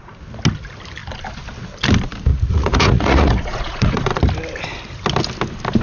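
Knocks, thumps and scrapes against a Hobie kayak's plastic hull and seat as a person climbs aboard from shallow water and settles in. The sounds are busiest and loudest in the middle, with scattered smaller knocks after.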